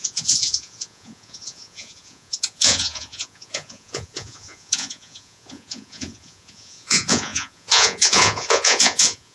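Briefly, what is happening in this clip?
Irregular clicks, taps and rustles of electrical cable and hand tools being handled at the panel. The loudest come in two spells.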